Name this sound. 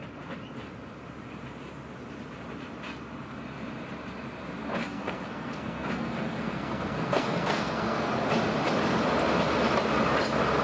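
train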